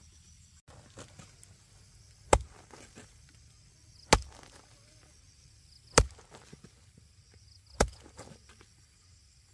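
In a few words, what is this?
tool strikes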